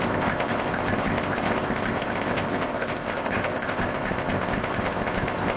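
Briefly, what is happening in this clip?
John Deere Model D's two-cylinder engine running, its exhaust beating in a fast, even pulse.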